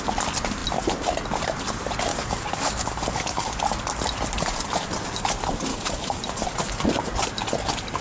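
Several horses' hooves clip-clopping on a tarmac lane at a walk, a steady run of uneven hoof strikes.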